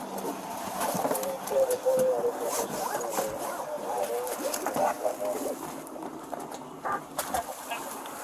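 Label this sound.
voices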